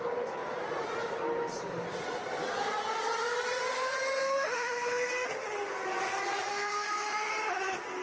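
2011 Formula One car's 2.4-litre V8 accelerating past, its high-pitched engine note climbing through the gears. There is a sharp upshift about halfway through and another near the end.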